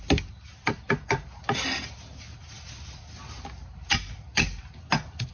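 Cleaver blade striking a thick round wooden chopping block as garlic cloves are smashed and chopped. There is a quick run of sharp chops, then a short scraping sound, a pause of about two seconds, another run of chops, and a second scrape near the end.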